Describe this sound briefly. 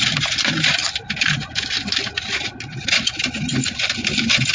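Hand snips cutting through steel wire mesh.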